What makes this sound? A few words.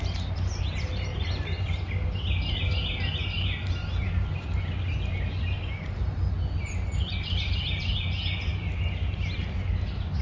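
bird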